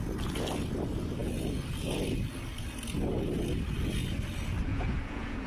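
Mountain bike rolling along a path: a steady low rumble of tyres and bike rattle that swells and fades every second or so.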